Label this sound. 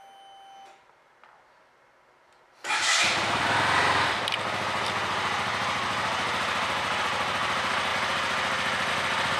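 motorcycle engine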